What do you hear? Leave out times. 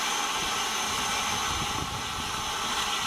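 Steady hiss of escaping steam from a standing Southern Railway Q class 0-6-0 steam locomotive.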